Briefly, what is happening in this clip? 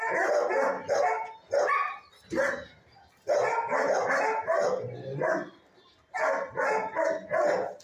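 Shelter dogs barking in bursts of quick, overlapping barks, with short lulls between the bursts.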